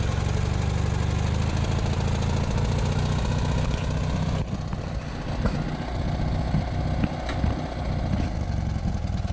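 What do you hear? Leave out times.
Small engine of a modified off-road lawn tractor running under load as it crawls over logs and a dirt mound.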